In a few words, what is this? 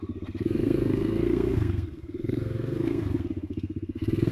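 motorcycle engine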